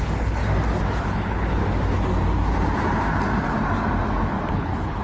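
Steady low rumble of outdoor noise, heaviest in the first half, with one sharp click near the end.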